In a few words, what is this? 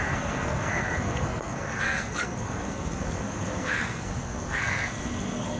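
crow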